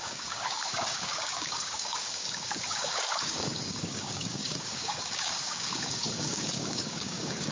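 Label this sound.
water lapping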